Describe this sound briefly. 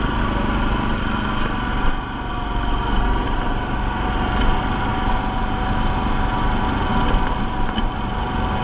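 Small gasoline engine on a walk-behind airless paint line striper, running steadily at a constant speed.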